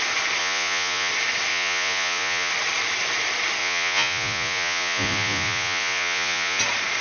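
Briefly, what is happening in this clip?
Seasoned chicken wings sizzling steadily as they brown in a hot pot with no liquid added. A metal spoon stirs them, knocking against the pot a few times.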